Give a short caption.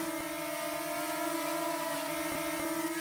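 Quadcopter drone's motors and propellers humming steadily in several tones at once.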